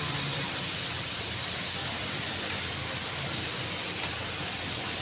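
Steady rushing hiss of water on a flooded road, with cars and motorbikes driving and splashing through it.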